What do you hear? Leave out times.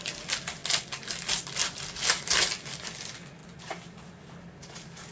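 Foil trading-card pack wrappers being ripped open and crumpled by gloved hands.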